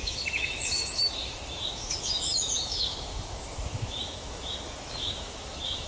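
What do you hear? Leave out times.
Small birds chirping and trilling in many short, overlapping calls over a low rumble of wind or distant noise.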